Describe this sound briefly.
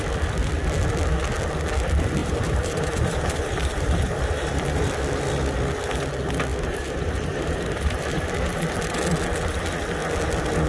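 Riding an e-bike: wind rumbling on the microphone over steady tyre noise, with a faint hum and a few scattered clicks.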